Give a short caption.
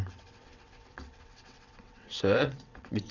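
Pencil scratching on paper, faint and irregular.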